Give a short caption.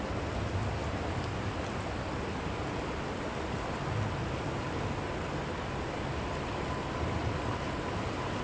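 River water rushing and rippling over rocks in shallow rapids, a steady noise throughout.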